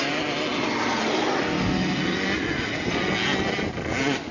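Dirt bike engines revving, their pitch climbing and falling with the throttle, a little quieter near the end.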